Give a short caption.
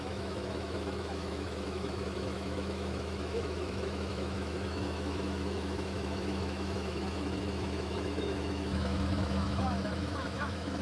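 Small home-use combined rice milling machine running steadily, its electric motor humming under a constant mechanical whirr while milled rice grains stream from the chute into a box.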